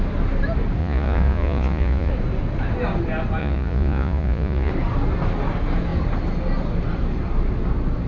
Walking through the Night Market, Traffic Sound, Tourist, Various shops voices
Sony PCM D50+ Soundman OKM II